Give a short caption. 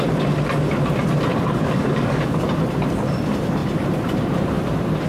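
Airport moving walkway running underfoot: a steady low rumble with scattered light clicks.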